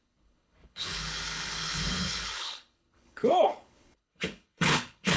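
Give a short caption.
DeWalt cordless drill running in two bursts.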